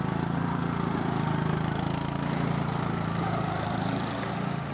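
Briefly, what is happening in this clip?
Riding lawn mower's engine running steadily under load as it drives across soft dirt, its pitch rising and dipping slightly with the throttle.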